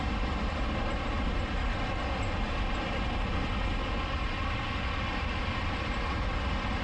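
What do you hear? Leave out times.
Wind rushing over the microphone of a camera mounted on a hang glider in flight: a steady, buffeting low rumble with a constant humming drone over it.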